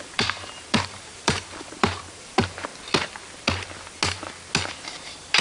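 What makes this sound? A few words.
shovel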